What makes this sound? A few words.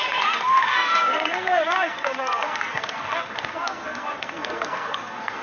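children shouting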